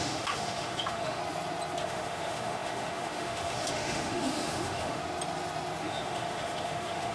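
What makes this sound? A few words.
blower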